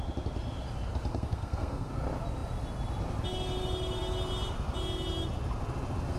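Motorcycle engine running with a steady low rumble while moving slowly through dense traffic. About three and a half seconds in, a vehicle horn honks twice, a longer blast then a short one.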